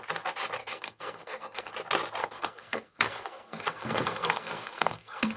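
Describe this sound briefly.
Bubble wrap and a paper mailer crinkling and tearing as small parts are unwrapped by hand, an irregular crackle with occasional sharp clicks of parts handled on the bench.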